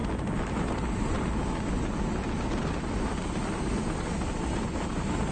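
Steady road and wind noise heard from inside a moving car as it drives through a road tunnel.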